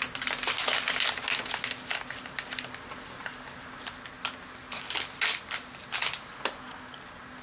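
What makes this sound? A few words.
plastic packet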